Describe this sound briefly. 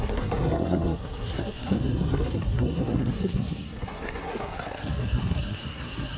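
Wind buffeting the camera microphone during a mountain-bike ride, over knocking and rattling from the bike on rough ground.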